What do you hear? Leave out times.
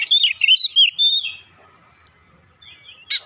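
Oriental magpie-robin (kacer) singing loudly.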